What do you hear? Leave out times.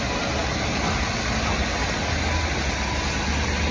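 Steady rain, an even hiss with a low rumble underneath.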